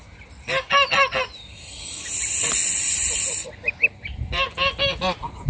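Domestic geese honking in two quick runs of short calls, one about half a second in and another from about four seconds in to near the end, with a few faint high chirps in between.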